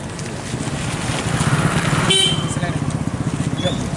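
A small vehicle engine running close by with a fast, even pulsing that grows louder about halfway through, under the voices of people around it.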